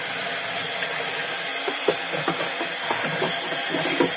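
Kitchen tap running steadily into a sink during dishwashing, a continuous hiss with a few light knocks of dishes.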